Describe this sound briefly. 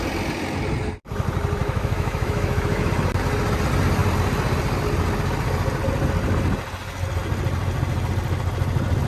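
JCB 3DX backhoe loader's diesel engine running steadily as the machine drives along a road, in several cut-together clips.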